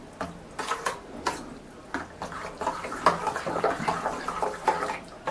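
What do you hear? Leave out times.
Thick yogurt-and-soy mixture being stirred in a steel bowl: wet squelching.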